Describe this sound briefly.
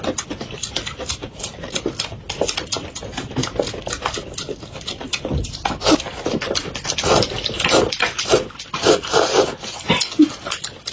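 Close-miked eating: irregular wet smacking, chewing clicks and slurps as noodles are sucked up and steamed buns are bitten, with busier spells of crackling chewing now and then.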